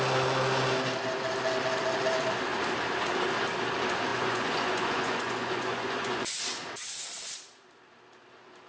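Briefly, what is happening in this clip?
Hamilton metal lathe running under power, its gearing giving a steady whine with several held tones while the tool turns down steel bar stock.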